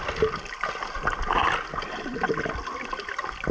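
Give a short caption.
Water gurgling and sloshing, heard underwater through the camera.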